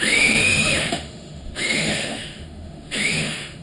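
Electric track-drive motors of a 27 MHz Hobby Engine RC excavator whining in three short bursts of about a second each. Each burst jumps straight to a steady high pitch: the tracks have no speed control and run at full speed or not at all.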